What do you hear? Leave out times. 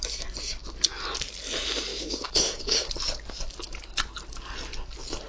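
Eating kiln-baked chicken: biting and chewing with many irregular wet mouth clicks, mixed with meat being torn from the bone by gloved hands.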